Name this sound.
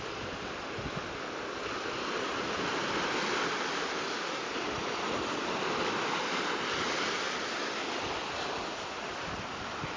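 ocean waves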